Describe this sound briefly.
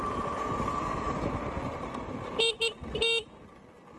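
Talaria electric dirt bike riding along a dirt path.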